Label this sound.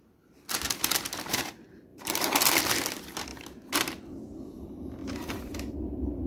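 tissue paper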